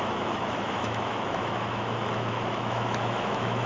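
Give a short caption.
Boat outboard motor running at a steady cruising speed, a constant low hum, with the rush of water along the hull and wind on the microphone.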